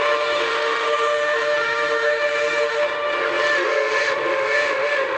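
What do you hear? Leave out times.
Shay geared steam locomotive's chime whistle blowing one long, loud, steady chord of several notes.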